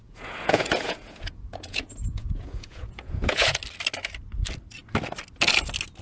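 Cardboard box of a portable GPS navigator being handled and packed, rustling and scraping in several short irregular bursts.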